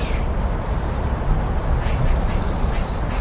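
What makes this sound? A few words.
bird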